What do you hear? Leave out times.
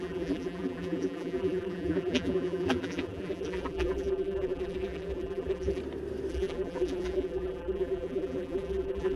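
A vehicle driving along an unsurfaced forest road.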